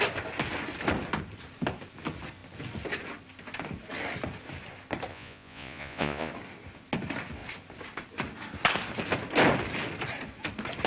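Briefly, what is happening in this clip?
A fistfight in an old film soundtrack: a string of irregular thuds and slams as blows land and bodies hit the floor and furniture.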